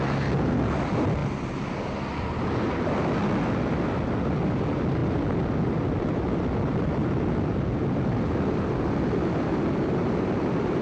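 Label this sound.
wind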